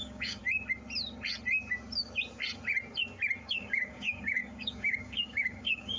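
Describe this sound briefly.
Greater green leafbird (cucak hijau) singing in long runs of quick, varied chirps and whistles.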